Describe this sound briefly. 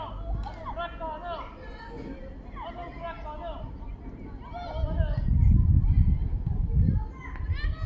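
High-pitched, indistinct shouts and calls from young players and people around the pitch, in short bursts.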